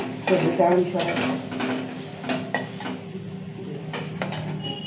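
Kitchen containers and utensils knocking and clinking as they are handled: several separate knocks in the first three seconds and one more after about four seconds, over a steady low hum.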